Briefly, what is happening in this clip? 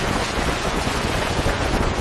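Wind rushing over a helmet-mounted camera's microphone on a moving motorcycle.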